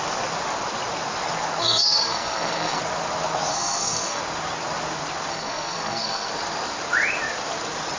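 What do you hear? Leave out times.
Steady outdoor background noise with a few short bird chirps.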